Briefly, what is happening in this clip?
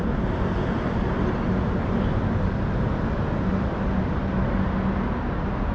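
Steady rumble of road traffic, a continuous low noise with no distinct events.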